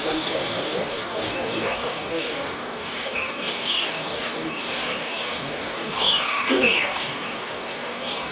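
Steady, high-pitched chorus of insects, with scattered faint short chirps and calls beneath it.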